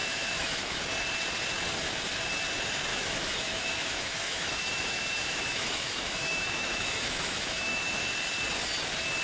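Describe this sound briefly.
Electric angle grinder running at speed with a steady high whine, its thin disc cutting decorative grooves into a wooden handle.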